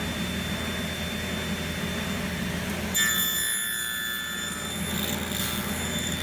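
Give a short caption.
Table saw running steadily.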